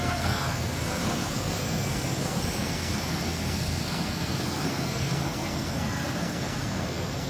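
Electric blower fan of an inflatable running steadily, a continuous low hum with a rushing air noise, keeping the inflatable pumpkin inflated. Crowd voices chatter underneath.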